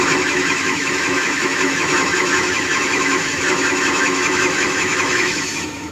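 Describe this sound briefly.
Metal lathe cutting a cast iron bar, turning down the small central boss of a cylinder cover.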